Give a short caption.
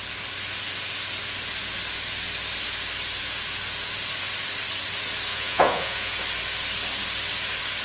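Goulash meat frying in a copper pot, with a steady sizzle.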